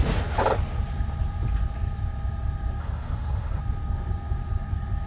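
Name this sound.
locomotive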